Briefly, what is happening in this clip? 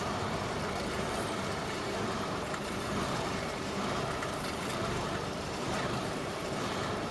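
Continuous biomass carbonization furnace machinery running: a steady, even mechanical hum with a constant hiss over it, no pauses or distinct knocks.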